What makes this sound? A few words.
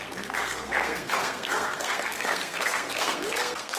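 audience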